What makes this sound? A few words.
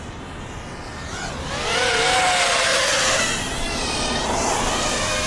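drone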